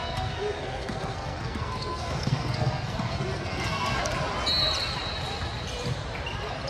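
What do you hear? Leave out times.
A basketball being dribbled on a hardwood gym floor during play, with the voices of players and spectators mixed in.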